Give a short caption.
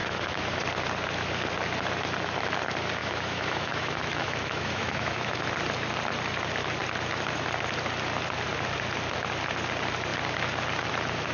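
Steady rain falling on foliage and wet ground, a dense hiss made of countless individual drop hits.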